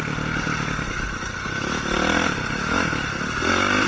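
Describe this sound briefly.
Honda CRF450 dirt bike's single-cylinder four-stroke engine at race pace, revving up and dropping off again and again as the throttle is opened and closed, with clattering knocks over rough ground.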